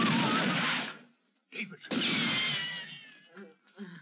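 A person's anguished, wailing cries of pain: a long cry that fades about a second in, a short one, then another long cry whose pitch falls away.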